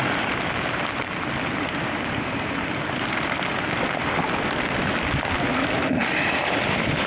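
Steady rain falling, an even hiss and patter. A few sharp knocks come in the last couple of seconds, the loudest about two-thirds of the way through.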